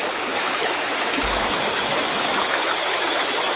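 Shallow stream water running over gravel and stones, a steady rushing, with a faint steady high-pitched tone joining after about a second and a half.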